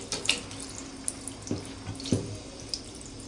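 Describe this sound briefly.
Water from a handheld shower head running onto a wet cat's fur and a tiled shower floor: a faint steady hiss with irregular splashes and drips, and a few louder splats.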